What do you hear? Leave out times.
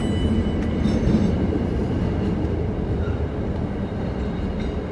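Container freight train rolling past and away.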